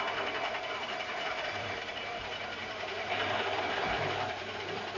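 Metal lathe running and cutting a gearbox shaft: a steady machining hiss from the tool over the hum of the lathe's motor and gearing, louder for about a second past the middle as the cut bites.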